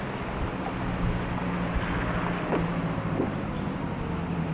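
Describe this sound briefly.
Street traffic.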